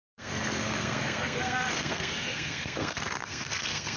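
Steady outdoor background of motor traffic, a continuous low rumble, with a brief voice heard about three seconds in.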